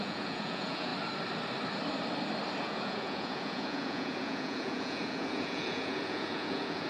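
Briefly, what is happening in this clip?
Jet engine roar of a McDonnell Douglas MD-80 airliner landing and rolling down the runway, steady throughout.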